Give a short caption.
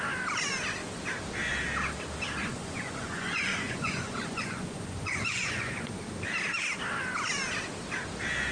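A large flock of Eurasian jackdaws calling overhead: many short, overlapping calls, denser in some moments and thinner in others.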